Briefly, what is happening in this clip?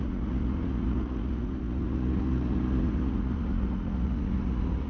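BMW R nineT's 1170 cc boxer twin running on the road. Its engine note rises and falls in steps as it is opened up and shifted through the gears.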